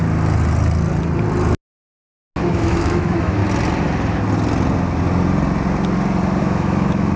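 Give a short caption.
Coot ATV's engine running steadily under way, heard from on board the moving vehicle.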